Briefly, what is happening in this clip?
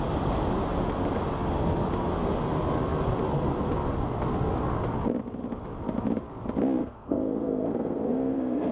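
Enduro dirt bike engine heard from on board, revving up and down with throttle chops and gear changes.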